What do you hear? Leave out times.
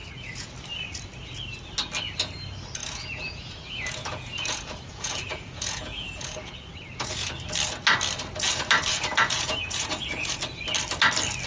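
Hand ratchet with a half-inch socket clicking in short runs as a bolt is tightened.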